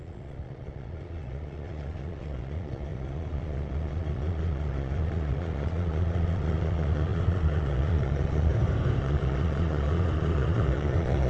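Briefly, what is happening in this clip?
Alsthom diesel-electric locomotive No. 4144's engine running as it hauls its train along the platform, a steady low drone that grows steadily louder as it draws nearer.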